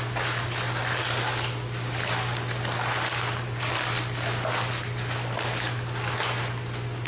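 Grease-soaked butcher paper rustling and crinkling in irregular bursts as it is peeled back from a cooked brisket in a foil pan, over a steady low hum.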